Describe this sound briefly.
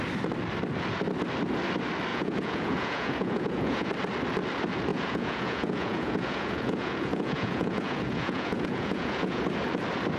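Aerial fireworks bursting without pause: a loud, dense crackle of many quick reports over a steady rushing noise.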